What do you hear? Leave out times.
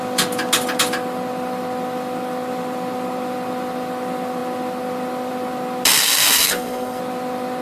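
MIG welder striking a series of short tack welds to join a steel wire loop to a nail, heard as about eight brief crackling bursts of arc, the first two the longest, over a steady electrical hum.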